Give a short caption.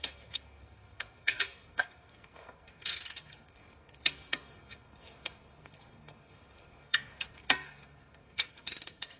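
Ratchet torque wrench clicking in short runs with sharp metal clinks as the motor-mounting bolts are torqued down, in several bursts with quieter gaps between.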